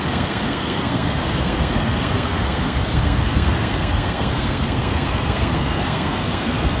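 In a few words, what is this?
waterfall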